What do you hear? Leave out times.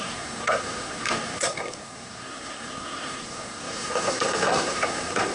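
Screwdriver backing out the small screws of an MFJ-9420 transceiver's sheet-metal case, with scattered light clicks and taps of the tool, screws and case.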